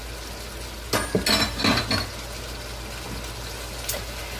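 A quick run of clatters and ringing clinks, a metal kitchen utensil knocking against a pan, about a second in, over the low steady hiss of potatoes frying in oil.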